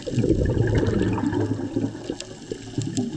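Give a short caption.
Scuba diver breathing through a regulator underwater.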